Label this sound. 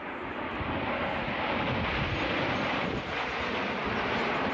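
jet aircraft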